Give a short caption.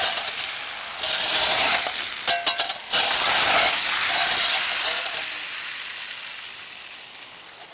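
A small flat shovel scraping and chipping ice off a concrete driveway, with ice shards clinking and rattling.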